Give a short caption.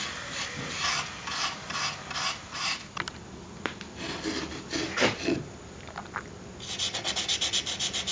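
Felt-tip permanent marker scrubbed rapidly back and forth over bare wood, blacking in the inside of a wooden radio cabinet.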